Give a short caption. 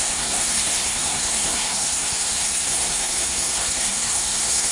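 Single-cylinder diesel engine running steadily with a fast low chugging, driving a sawmill band saw as it cuts palm trunk into slabs.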